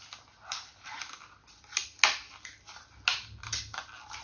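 Plastic lid of a foam drink cup being handled and pried at: several short, faint crackles and clicks, a few tenths of a second to a second apart.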